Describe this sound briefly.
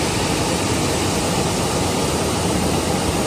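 Steady rush of water pouring out below a dam.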